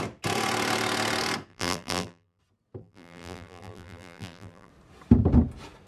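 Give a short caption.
Cordless drill running in short bursts.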